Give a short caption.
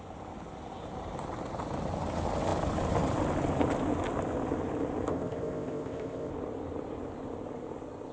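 A small car passing close by and driving away, its tyres rumbling on cobblestones.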